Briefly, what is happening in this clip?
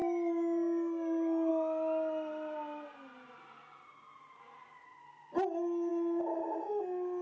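German Shepherd dog howling along with passing emergency vehicle sirens.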